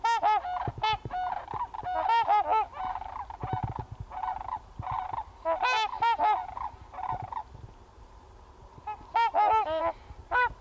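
A flock of trumpeter swans honking, several birds calling over one another in short, horn-like calls that come in bouts of a few seconds with quieter calling between them.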